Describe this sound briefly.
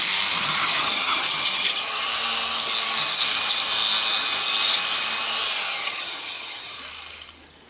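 Motorized equine dental float with a spinning cutting disc, grinding down a horse's incisors.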